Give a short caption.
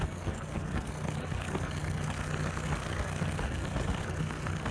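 The engine of a small open go-kart-style car running steadily as it drives along the road, with wind rushing over the microphone.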